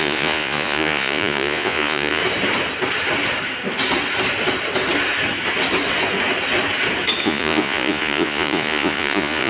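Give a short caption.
Flywheel-driven mechanical power presses running and stamping rings out of steel strip.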